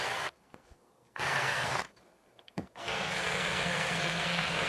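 BlendJet original portable blender's battery motor and blade running on a frozen-fruit smoothie in three spells, two short ones and then a longer steady run, cutting out in between: the blade locking up on the thick mix.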